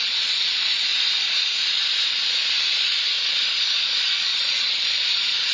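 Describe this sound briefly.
Air ambulance helicopter running on the helipad before take-off: its turbines and rotor give a loud, steady high-pitched hiss that holds at one level throughout.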